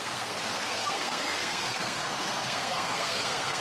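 Steady rain falling on tree leaves, an even hiss, with a couple of faint sharp ticks in the last part.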